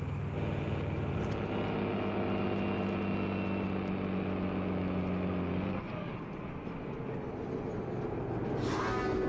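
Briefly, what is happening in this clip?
Heavy diesel tanker truck, a 1955 Peterbilt 281, pulling in and stopping.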